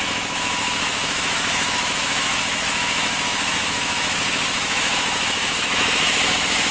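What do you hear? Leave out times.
Sawmill band saw running and cutting lengthwise through an acacia log: a continuous, even mechanical hiss and hum that swells slightly a few times.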